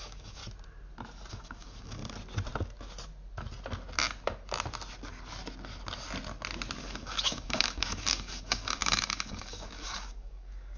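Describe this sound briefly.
A cardboard box and its packing being handled while a new UPS is unboxed.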